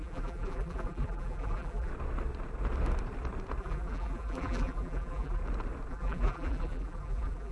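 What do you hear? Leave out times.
Car driving on a rough, patched road, heard from a dashcam inside the cabin: a steady low rumble of engine and tyres.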